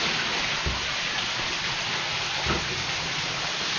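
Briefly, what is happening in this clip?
Steady rushing hiss of falling water from a small waterfall in a rocky gorge.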